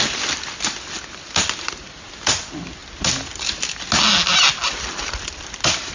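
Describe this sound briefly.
Machete chopping into brush and stems.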